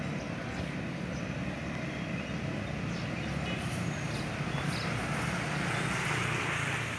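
Steady low engine rumble from a motor vehicle, with a haze of traffic noise over it.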